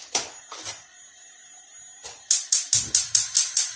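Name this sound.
gas stove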